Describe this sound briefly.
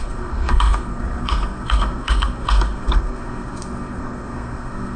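Computer keyboard keys and mouse buttons clicking.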